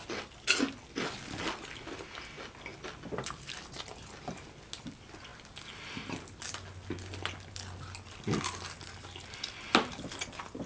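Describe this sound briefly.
Fried chicken legs being eaten close to the microphone: wet chewing, lip smacks and meat pulled off the bone, heard as a run of scattered small clicks and smacks.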